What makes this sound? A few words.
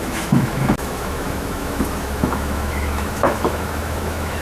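food chopper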